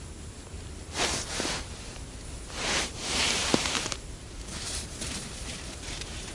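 A string of short, soft rustles and crunches at irregular intervals, from clothing and snow as an ice angler jigs at his hole, with a single sharp click about three and a half seconds in.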